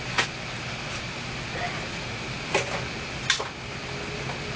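Steady hum and hiss inside an Airbus A380's passenger cabin, broken by three sharp clicks, the first just under half a second in and the other two close together past the middle.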